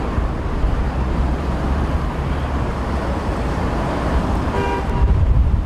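Steady road traffic rumble at an intersection, broken by short car-horn toots: one at the very start and a couple more about five seconds in.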